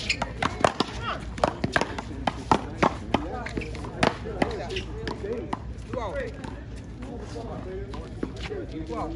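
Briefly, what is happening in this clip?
Paddleball rally.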